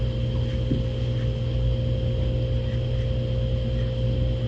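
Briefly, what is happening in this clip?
Electric trolling motor on a bass boat running with a steady hum: a few fixed tones over a low rumble.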